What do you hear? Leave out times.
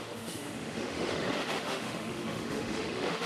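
Intermodal freight train cars rolling past, their wheels clicking over rail joints in a steady, repeating rhythm, with faint high wheel squeal at times.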